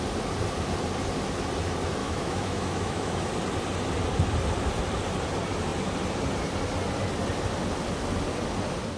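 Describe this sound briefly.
Turner Falls waterfall pouring into its plunge pool.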